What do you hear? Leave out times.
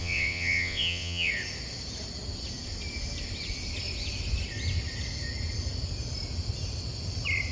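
Steady, high-pitched chorus of insects.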